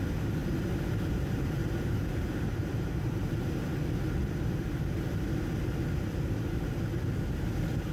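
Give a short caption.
Steady low road rumble inside a car cruising on a wet highway, from the tyres and engine.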